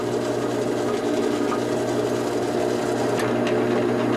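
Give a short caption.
Benchtop drill press running steadily with a hum, drilling into a small metal block clamped in a drill press vise.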